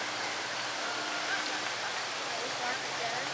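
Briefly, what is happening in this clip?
Steady outdoor hiss with faint, distant voices talking.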